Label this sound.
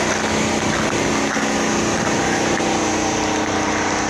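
footsteps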